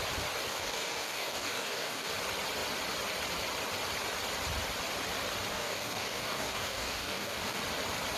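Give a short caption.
Small waterfall spilling over stone ledges into a pool: a steady, continuous rush of water.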